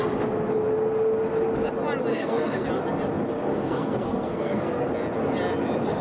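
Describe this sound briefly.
Electric cogwheel railcar of the Pilatus rack railway running, heard from inside: a steady rumbling noise with a constant mid-pitched drive whine.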